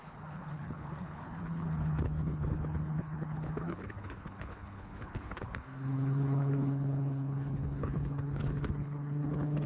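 Infiniti G37 sedan's V6 heard through an ISR single-exit exhaust with resonator and stock cats, from a car running alongside. A steady engine note while cruising; about five and a half seconds in it gets much louder as the car pulls, the pitch slowly rising.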